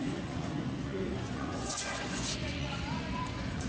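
Big-box store background: a steady low hum with faint, indistinct voices, and a brief rustle of the phone being handled about two seconds in.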